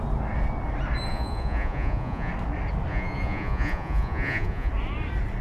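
Ducks quacking, a string of short calls over a steady low background, with one brief thin high whistle about half a second in.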